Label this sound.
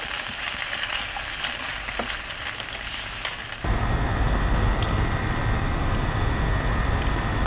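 frying meat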